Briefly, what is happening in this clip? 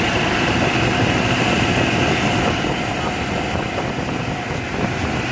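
Golf cart driving along a road: a steady motor hum with road and wind noise.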